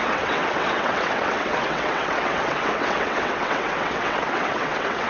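An audience applauding steadily: many hands clapping at once, at an even level.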